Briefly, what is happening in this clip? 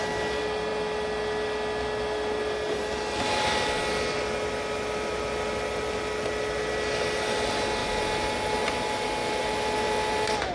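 Mini evaporative air cooler fan's small electric motor is clicked on with a button and spins up with a rising whine. Two more clicks step it up through its speed settings, each raising the pitch. It runs steadily at its top 'strong wind' setting.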